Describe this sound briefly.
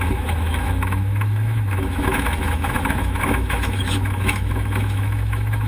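Off-road race vehicle's engine running hard, its pitch climbing and falling a few times as it accelerates and eases off. Many short knocks and rattles come through as it is driven over the rough dirt trail.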